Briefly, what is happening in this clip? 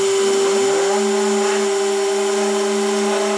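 Rotary-tool spindle on a C-Beam CNC machine running with a steady whine while the bit cuts cardboard.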